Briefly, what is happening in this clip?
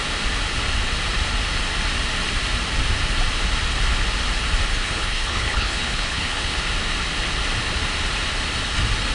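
Waterfall and a shallow rocky creek rushing: a steady, even hiss of water with a low rumble underneath.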